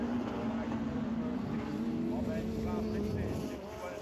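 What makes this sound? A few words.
race car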